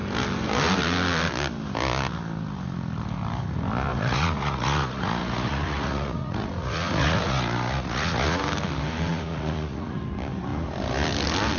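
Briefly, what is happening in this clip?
Several race quad (ATV) engines revving hard on a motocross track, their pitches overlapping and rising and falling over and over as the riders accelerate, shift and back off.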